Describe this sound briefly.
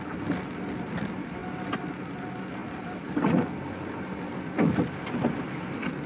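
Vehicle interior noise: a steady low engine and road hum as the car moves slowly over wet, slushy pavement.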